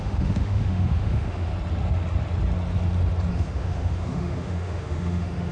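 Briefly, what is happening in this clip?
Steady low hum of a 2024 Chevrolet Equinox's 1.5-litre turbocharged four-cylinder idling while parked.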